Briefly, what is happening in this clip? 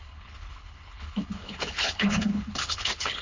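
Aluminium foil crinkling as it is peeled back and folded over a pan, with a utensil clicking and scraping against the pan in between.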